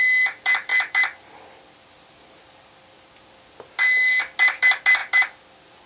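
RC car's brushless ESC beeping in programming mode as it cycles through its item list, each item number sent as a long beep (five) plus short beeps (one each). First comes a long beep followed by three short beeps, and about three seconds later a long beep followed by four short beeps.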